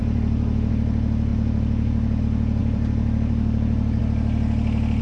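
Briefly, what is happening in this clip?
Kubota BX-series compact tractor's diesel engine idling steadily.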